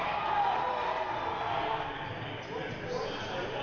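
Hockey game noise in an echoing indoor ice rink: unintelligible shouting voices over play, with occasional knocks.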